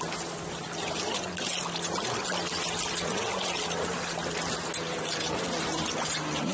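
Water gurgling and trickling along the hull of a small sailboat under way in light wind, with a faint steady low hum underneath that wavers slightly in pitch and grows a little louder near the end.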